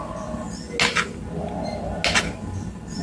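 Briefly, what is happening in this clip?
Kitchen knife chopping through a stack of cheese slices.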